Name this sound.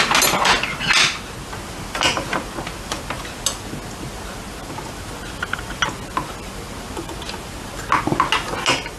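circuit board handling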